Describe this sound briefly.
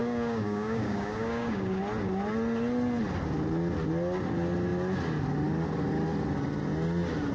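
Vintage snowmobile's two-stroke engine running under throttle.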